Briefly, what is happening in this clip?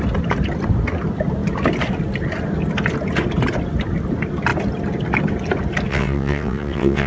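Small waves lapping and slapping against a boat's hull, with irregular little splashes, over a steady rush of wind and water.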